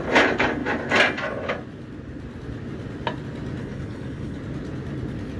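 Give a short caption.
Sharp metal-on-metal clinks, each ringing briefly.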